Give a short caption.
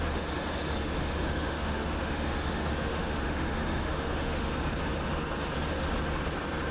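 Semi-truck's diesel engine running, heard from inside the cab as the truck moves slowly: a steady low drone.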